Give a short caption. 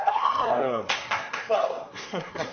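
A man's voice in high-pitched exclamations without clear words.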